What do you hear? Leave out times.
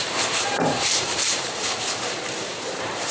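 Plastic bags rustling and crinkling in short spells as seafood is bagged.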